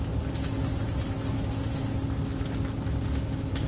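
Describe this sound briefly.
Sirloin steak searing in a hot frying pan, sizzling steadily, over a steady low hum.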